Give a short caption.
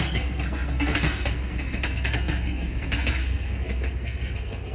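A train passing on the tracks: a steady low hum from the locomotive.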